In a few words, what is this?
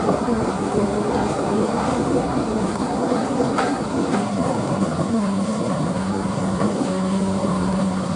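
truck engine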